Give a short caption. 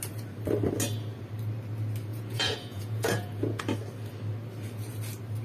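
Scattered knocks and clinks of kitchenware at a stainless-steel sink as tomatoes are handled from a metal colander into a pot: about half a dozen sharp knocks.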